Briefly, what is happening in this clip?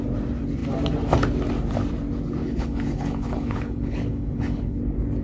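Handling noises as protective gear is adjusted: scattered light clicks and rustles of a plastic rain suit and rubber gloves.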